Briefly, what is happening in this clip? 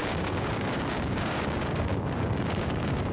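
Strong wind blowing across the microphone: loud, steady wind noise.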